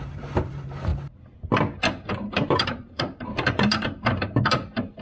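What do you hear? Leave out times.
Socket ratchet clicking in short, quick bursts as the new upper control arm's bushing bolts are snugged up lightly, not yet torqued.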